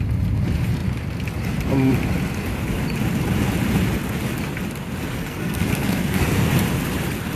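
Strong wind buffeting the microphone near a tornado: a steady low rumble.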